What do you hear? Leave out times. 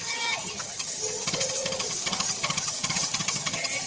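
Miniature live-steam locomotive hissing steam as it pulls away with a full load of passengers, its wheels slipping badly.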